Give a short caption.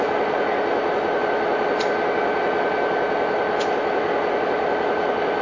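EMD 645E diesel engine of a GP40PH-2B locomotive idling at a standstill: a steady drone with a held hum.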